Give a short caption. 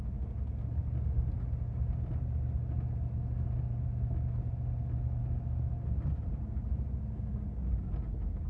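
HMMWV M998's diesel V8 running steadily under way on a dirt road, heard from inside the open cab as a low drone whose pitch shifts a little with speed.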